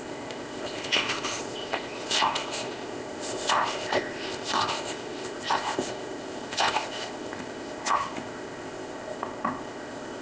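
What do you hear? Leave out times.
Kitchen knife cutting bell pepper and avocado on a wooden cutting board.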